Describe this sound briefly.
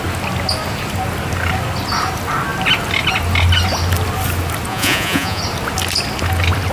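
Bird calls: short pitched calls repeated on and off, over a low steady hum.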